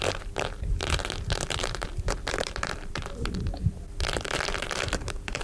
Rock fall: climbing a mountain and little rocks fall, walking on gravel. OWI. Recorded with a Rode Ntg-2 dynamic microphone and Zoom H6 recorder. Post processed to deepen the sounds. Recorded in a sound booth at Open Window Institute with lots of tiny rocks.